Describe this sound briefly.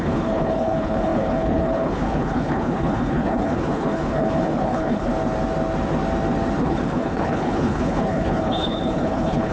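WDM-3A diesel-electric locomotive's ALCO 16-cylinder engine running steadily as it hauls a passenger train along the track, a whine wavering between two pitches over the engine rumble.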